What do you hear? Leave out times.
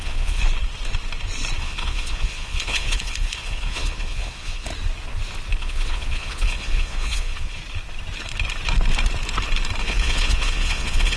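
Canyon Spectral mountain bike riding down rocky singletrack: tyres rolling over dirt and loose stones and the bike rattling, over a constant low rumble of trail vibration and wind on the camera.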